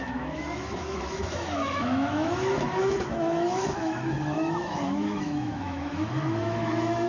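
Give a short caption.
Several stock car engines revving, their pitch rising and falling, with tyres squealing on the pavement.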